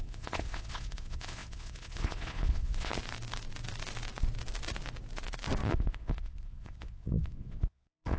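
Crackling and popping over a hiss and a low hum, a worn-record or old-film surface-noise effect, breaking off about seven and a half seconds in, then two short spurts of crackle.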